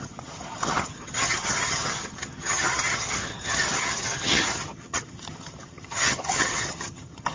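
Hand ice auger's blades cutting through lake ice about two feet thick, a crunching scrape that swells and fades with each turn of the handle, roughly once a second.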